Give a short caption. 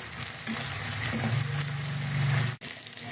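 Chopped onions and garlic with whole spices frying in hot oil in a steel kadhai, sizzling steadily as a steel ladle stirs them, being fried until golden.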